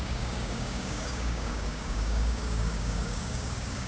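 Street traffic noise: a steady low rumble of cars running and passing on the road.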